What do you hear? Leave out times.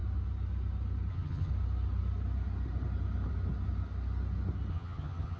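Auto-rickshaw's engine running steadily with road and wind rush while it drives along, heard from the open-sided passenger seat.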